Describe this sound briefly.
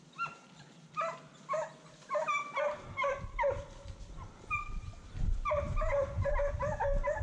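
A pack of hunting hounds baying while working a wild boar's scent.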